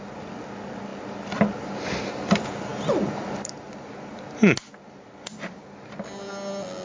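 Spindle motor of an opened WD Green hard drive, its heads removed, powered up and trying to turn: a steady hum, a few clicks and two short falling whirs, then a buzzing tone near the end. The drive's firmware will not let the motor spin the platters up.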